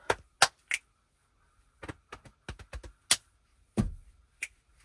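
A short high voice-like whoop that rises and falls, then a scattering of sharp clicks and knocks, irregularly spaced, with a dull thump near the end.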